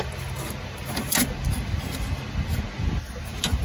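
A few sharp clicks and knocks of plastic and metal door hardware as the interior door handle assembly of a 1995–98 Chevy pickup door is worked loose and pulled out. The loudest click comes about one and a half seconds in, over a low steady rumble.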